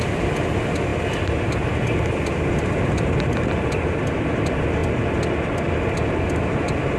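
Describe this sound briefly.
Steady drone of a car's engine and tyres on the road, heard from inside the cabin while driving.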